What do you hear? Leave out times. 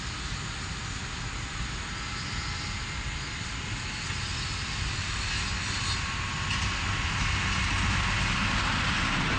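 JR West 103-series red electric train approaching along the track and drawing level, its running noise swelling steadily from faint to loud over the whole span.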